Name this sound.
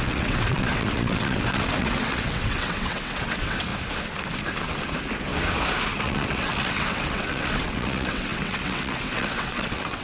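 bicycle ride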